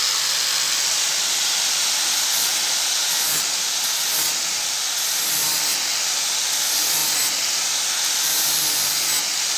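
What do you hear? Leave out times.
Makita GA5030R angle grinder with a flap disc grinding the edge of a steel lawnmower blade: a loud, steady grinding hiss over the motor's whine.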